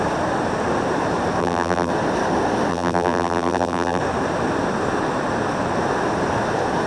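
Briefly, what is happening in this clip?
Steady rush of whitewater in a river rapid, pouring over a low ledge close by.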